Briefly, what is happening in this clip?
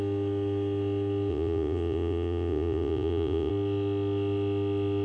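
Magnetic ballast of a 1961 Saunier Duval Carène street lamp humming steadily under power: an even mains hum with a strong low tone and fainter overtones. It hums really well, which the owner takes as the sign that there is no fault.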